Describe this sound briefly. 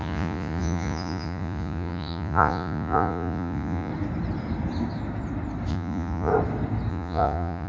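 Small birds chirping faintly over a steady low outdoor rumble, with a few short, sharp dog barks.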